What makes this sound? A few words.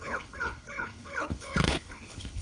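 chicken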